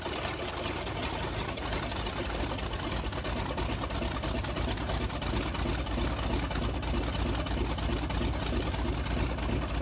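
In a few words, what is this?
aircraft engine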